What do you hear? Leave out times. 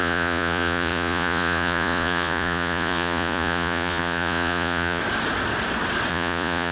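Steady rain from a hurricane's outer band, pouring down without a break.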